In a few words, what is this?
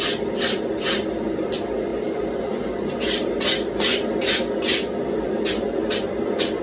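forging hammer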